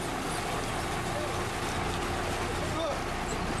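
Boat's engine running steadily, with water rushing past the hull.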